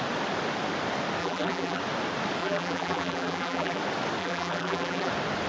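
River water rushing steadily over rocks in a shallow rapid.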